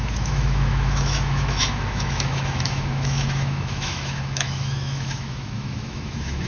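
Plastic model-kit wall pieces and a card base being handled and turned in the hands: scattered small clicks and rubbing, over a steady low hum.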